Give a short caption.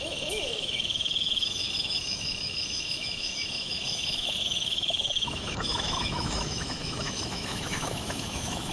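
Night insect chorus.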